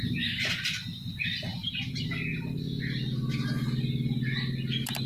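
Scattered short chirps of a sooty-headed bulbul over a steady low engine hum that slowly grows louder. A pair of sharp clicks a little over four and a half seconds in.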